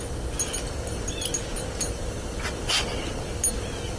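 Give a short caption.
A black Labrador moving through snow.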